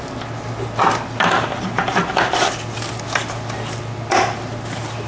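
Plastic motorcycle coolant reservoir being handled and set against a workbench: scattered light knocks and clicks, with a sharper, louder knock near the end, over a faint steady low hum.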